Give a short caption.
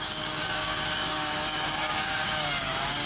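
Power saw with a cutting disc, running loud and steady as it cuts through a car's sheet metal, throwing sparks.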